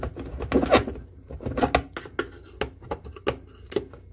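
Thin screwdriver scraping and clicking against the sheet-metal tabs of a bathroom exhaust fan housing as the fan's motor plate is pried loose: irregular scratches and sharp clicks, loudest a little over half a second in.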